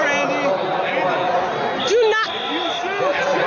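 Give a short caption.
Indistinct chatter of many voices echoing in a large sports hall, with a few short thuds.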